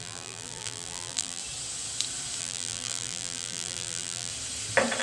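Mustard and cumin seeds frying in hot oil in a kadhai for a tempering: a steady sizzling hiss with a few sharp pops as the seeds crackle.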